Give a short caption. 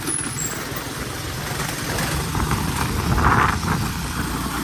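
Motorcycle engine running steadily on the move.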